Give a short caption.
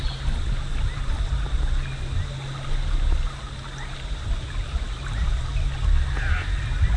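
Water dripping and trickling off a double-bladed paddle and lapping at the hull of an Old Town Next solo canoe as it is paddled along.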